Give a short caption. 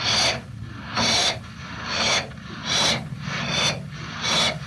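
Steam locomotive chuffing as it pulls away.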